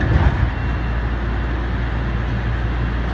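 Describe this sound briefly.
Osaka subway 25 series electric train running, heard from inside the car: a steady rumble and hum.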